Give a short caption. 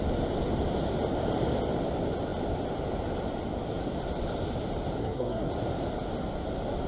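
Rough sea surf churning and washing over a rock shelf: a steady rush of foaming water.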